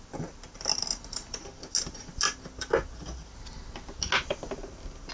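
Small screwdriver prying a DIP memory chip out of its socket on an AST Rampage 286 ISA memory card: a series of sharp clicks and short scrapes of metal on the chip and socket, between about one and four and a half seconds in.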